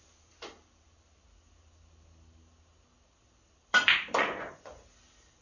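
A pool shot: a faint click of the cue tip on the cue ball a little before half a second in, then near the end two loud, sharp clacks of billiard balls about half a second apart.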